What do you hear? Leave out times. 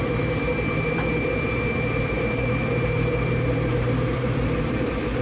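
Steady low hum of a small appliance motor or fan running, with a faint high-pitched whine over it.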